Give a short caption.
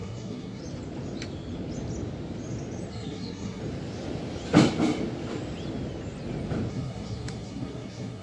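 Steady wind rumble around a tower windmill as its sails turn, with small birds chirping now and then.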